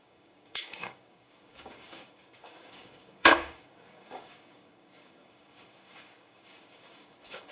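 A few sharp knocks and thuds from someone moving about right beside the camera, two close together about half a second in and the loudest about three seconds in, with faint rustling between.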